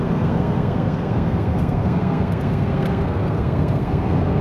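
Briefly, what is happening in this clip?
Steady road noise heard inside a car cruising at motorway speed: tyres on the road and the engine running, with a faint steady whine on top.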